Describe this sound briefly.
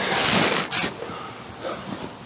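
A man's heavy breathing and rustling as he works a wooden fence post into the ground.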